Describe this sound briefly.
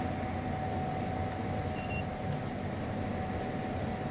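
Gleaner S97 combine harvesting dry corn, heard from inside the cab: a steady machine drone with a constant high whine running through it.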